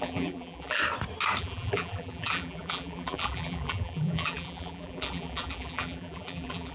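Metal spoons clinking and scraping against steel plates during a meal, a scatter of short, irregular clicks.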